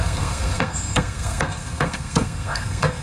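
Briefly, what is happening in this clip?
A meat cleaver chopping through charcoal-grilled poultry on a round chopping board. About ten sharp chops come at an uneven pace, some in quick pairs.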